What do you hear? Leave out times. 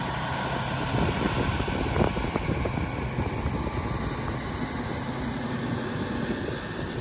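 Diesel engine of a day-cab semi truck running as it pulls in and stops.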